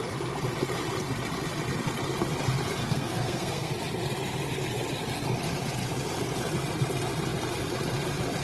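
An engine running steadily, heard as an even low drone with no breaks or changes.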